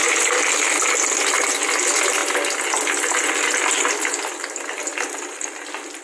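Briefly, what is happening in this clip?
Hot oil sizzling and crackling as breaded bread rolls deep-fry in a pan.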